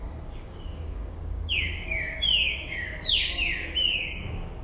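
Caged songbird singing a loud phrase of about six clear whistled notes, each sliding downward in pitch. The phrase starts a little under two seconds in and ends shortly before the end, with fainter notes before it.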